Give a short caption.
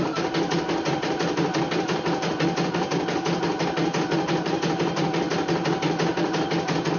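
CNY E900 computerised embroidery machine stitching a design at speed, a dense, rapid, even run of needle strokes.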